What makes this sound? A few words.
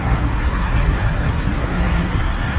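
railcar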